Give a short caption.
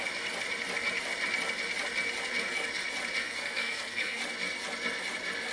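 A turning tool cutting a large wooden vessel spinning on a lathe.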